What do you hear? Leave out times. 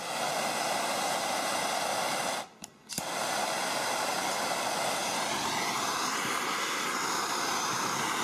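Handheld gas torch burning with a steady, loud hissing flame as it heats a steel gear for a shrink fit onto a chilled shaft.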